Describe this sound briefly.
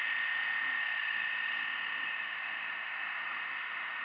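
Crystal whisky glass pressed against a spinning glass-cutting wheel, giving a steady high grinding whine.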